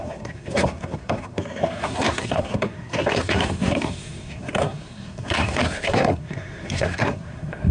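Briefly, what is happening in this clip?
Irregular clicks, knocks and scrapes of hard plastic and metal as the lock ring of a VW Golf 5 fuel pump flange is worked loose and lifted off the tank opening.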